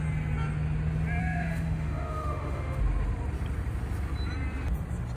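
Vehicle engines idling in a stopped line of traffic: a low steady rumble, with a steady low hum that fades out about two seconds in.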